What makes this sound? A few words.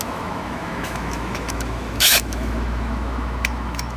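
cordless drill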